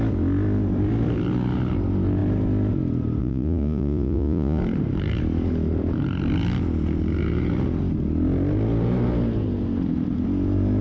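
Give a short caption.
Yamaha Raptor 660 ATV's single-cylinder four-stroke engine running under way on a dirt trail, its pitch rising and falling again and again as the rider works the throttle and shifts. Scattered bouts of hiss and rattle from the tyres and trail come and go over it.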